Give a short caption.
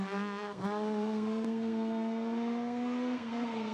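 Škoda Fabia R2 rally car's engine at full throttle on a tarmac stage, rising in pitch through each gear and dropping sharply at every upshift, over several passes.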